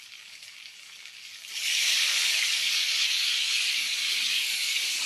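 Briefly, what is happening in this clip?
Pork pieces sizzling in a hot metal kadai, stirred with a metal spatula that clicks and scrapes against the pan.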